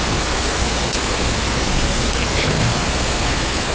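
Steady hiss of recording noise with a low hum underneath, and a few faint clicks of computer keys being typed.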